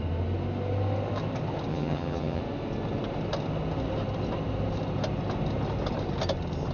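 Wheel loader's diesel engine running steadily, heard from inside the cab as a low hum, with a few faint clicks.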